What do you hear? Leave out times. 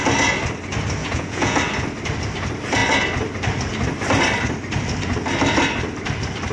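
Automatic surgical-mask packing machine running, with fast, steady mechanical clicking.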